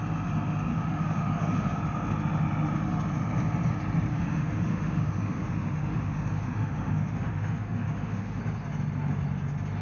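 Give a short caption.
New Holland tractor's diesel engine running steadily, driving a CLAAS Markant 55 small square baler.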